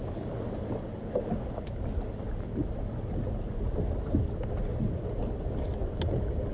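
Wind buffeting the microphone of a boat-mounted camera: a loud, steady low rumble, with light splashing of water against the boat's hull.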